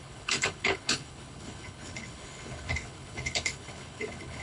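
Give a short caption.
Mostly near silence, broken by faint clicks and ticks of a screwdriver working the small screws under the row counter of a Singer 360 knitting machine.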